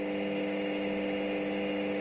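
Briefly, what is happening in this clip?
Front-loading washing machine spinning its empty drum at a steady high speed: an even motor and drum hum with several steady tones, no rise or fall.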